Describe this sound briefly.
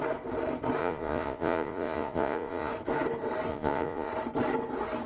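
A 10-point Disston crosscut hand saw cutting across a pine board, rasping in quick, even strokes.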